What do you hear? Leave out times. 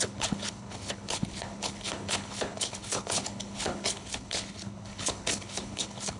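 A deck of cards being shuffled by hand.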